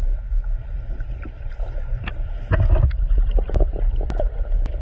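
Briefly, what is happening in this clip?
Underwater audio through a camera housing: a steady low rumble of water moving past the camera.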